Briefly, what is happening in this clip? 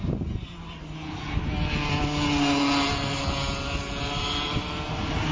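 Cadet karts' small two-stroke engines running on a circuit: a high, buzzing engine note that rises and falls in pitch in repeated waves as groups of karts come past and through the corners.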